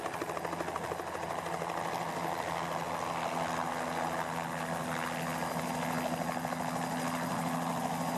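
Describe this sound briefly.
Bell 206 JetRanger helicopter approaching and landing.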